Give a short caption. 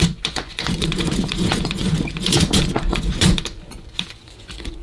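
The mechanism of a Facit C1-13 mechanical calculator being worked again and again, giving a run of irregular clicks and clunks.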